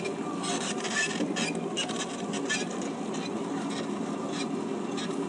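Shopping cart rolling over a hard store floor: a steady rolling rattle from the wheels and wire basket, with scattered light clicks and ticks.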